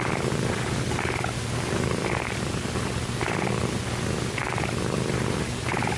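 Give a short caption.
Domestic cats purring during nursing.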